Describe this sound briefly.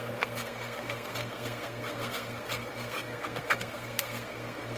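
Small clicks and ticks of a plastic bottle cap and plastic airline tubing being handled and pressed together, over a steady low hum.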